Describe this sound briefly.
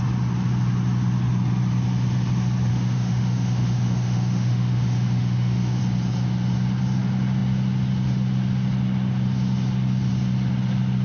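A light aircraft's engine and propeller drone steadily, heard from inside the cabin.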